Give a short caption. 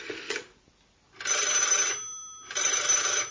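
Old rotary-dial telephone with the handset clacking onto its cradle.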